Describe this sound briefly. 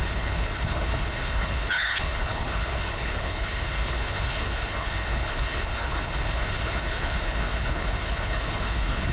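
Low, steady rumble of idling diesel engines.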